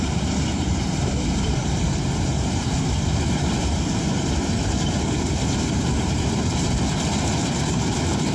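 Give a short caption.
Self-propelled combine harvester running steadily while cutting soybean, its diesel engine and threshing machinery making a continuous low drone.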